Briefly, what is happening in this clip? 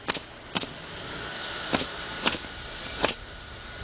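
Pneumatic roofing nail gun firing nails into asphalt shingles.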